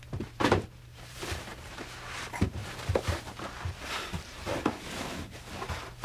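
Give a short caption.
A violent scuffle against a wooden door: a man pinned and strangled, with irregular thuds and knocks of his body against the door and floor and scuffing on carpet.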